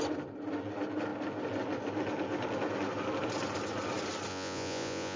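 Electric motor of a belt-driven grain crusher (hammer mill) switched on: the noise starts suddenly and the motor spins up, its hum slowly rising in pitch. A noisy, steady running sound, with a hiss that grows louder about three and a half seconds in.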